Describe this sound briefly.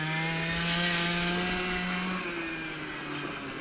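Small two-stroke strimmer engine powering a go-kart, revving up and dropping back again and again as the kart is driven.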